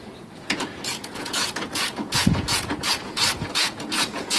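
Ratchet wrench clicking as it is worked back and forth to run down a bolt on the radiator's upper mounting bracket. Short bursts of ratchet clicks repeat about three times a second, starting about half a second in.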